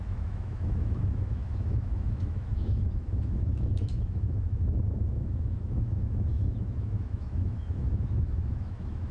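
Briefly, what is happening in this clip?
Wind buffeting the microphone: a steady, loud low rumble.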